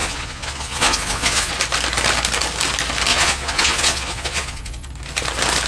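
White packing paper crinkling and rustling as it is unwrapped by hand, in irregular crackles with a brief lull about four and a half seconds in.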